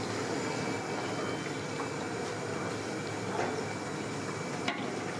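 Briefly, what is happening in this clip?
Battered quail deep-frying in a large iron kadai of hot oil: a steady, even bubbling sizzle, with a few sharp clicks.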